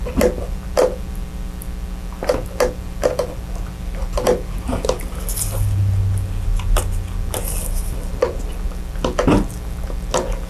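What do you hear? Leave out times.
Metal dental pick scraping and tapping against the inside of a thin plastic rocket fairing while pressing epoxy clay into a gap, heard as irregular small clicks and soft squishy scrapes.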